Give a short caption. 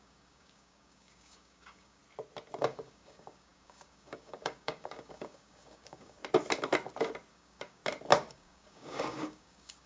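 Hard plastic lunch boxes shaped like freight containers being handled and stacked: short bouts of plastic rubbing and scraping against plastic, with sharp clicks and taps, separated by quiet pauses.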